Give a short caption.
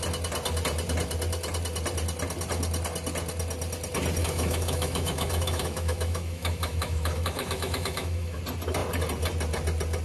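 Hydraulic rock breakers on Komatsu PC210 excavators hammering rock: a fast, steady rattle of blows over the low drone of the diesel engines.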